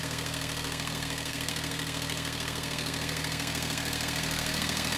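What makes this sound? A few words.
tractor engine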